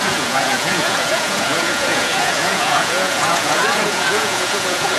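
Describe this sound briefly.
Fountain jets splashing steadily into a shallow pool, with the chatter of a crowd of people around it.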